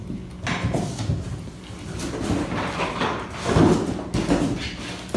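Irregular clunks and clatter of a metal turbocharger being pulled out of a cardboard box and handled, loudest about three and a half seconds in, with voices in the background.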